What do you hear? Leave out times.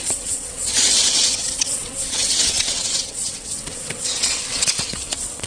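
Bees buzzing around their nest in a rock crevice as it is smoked out, with hissy rustling and scattered sharp clicks.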